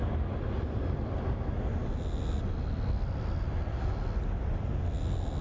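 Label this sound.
jet airliner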